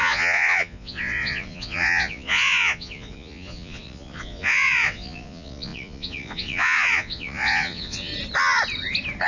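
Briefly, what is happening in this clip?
A flock of house crows cawing while crowding a food bowl: many harsh caws in quick runs, several birds calling at once, with short pauses between bouts.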